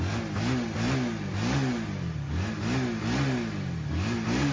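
Honda Winner X motorcycle's single-cylinder engine revved in short throttle blips, about seven of them, each a quick rise and fall in pitch.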